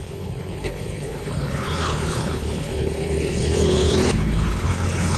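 Motor vehicle running on the road, with a low rumble and tyre hiss that build up to a peak about four seconds in, then change abruptly.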